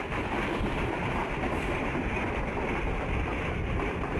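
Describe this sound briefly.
Passenger train running along the track, heard from an open window or doorway of a coach: a steady rumble of wheels on the rails that holds even throughout.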